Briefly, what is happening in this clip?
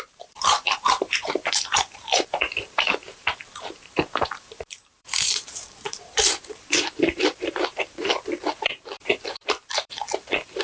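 A person biting and chewing crisp fried food, French fries and a long fried cheese stick, with many crunches in quick succession broken by a few short pauses.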